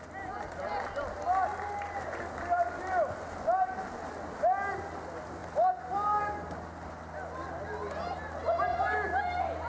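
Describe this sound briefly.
Water splashing as water polo players swim and fight for the ball, under a steady wash of noise.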